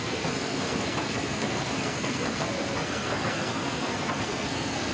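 Steady din of a large shopping-mall atrium heard from a moving escalator: an even rushing noise with faint, scattered traces of distant voices.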